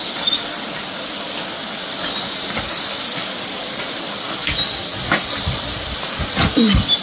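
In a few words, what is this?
insects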